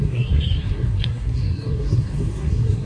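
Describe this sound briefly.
Low rumbling outdoor background noise.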